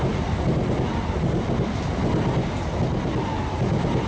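Bombardier Class 387 Electrostar electric multiple unit running past the platform at speed: a loud, steady rush of wheels on rail and train noise, with a faint steady high tone in it.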